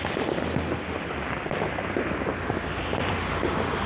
New Year's fireworks, Severodvinsk, Russia - New Year's fireworks
New Year's fireworks.
Severodvinsk, Arkhangelsk Oblast, Russia